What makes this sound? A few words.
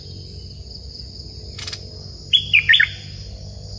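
bird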